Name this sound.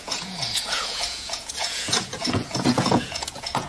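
alarm clock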